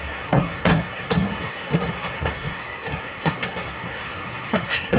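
A stainless steel mixing bowl and spatula knocking and scraping as sticky melted marshmallow is scraped out of the bowl: a run of irregular clatters and clicks, the loudest about half a second in and near the end.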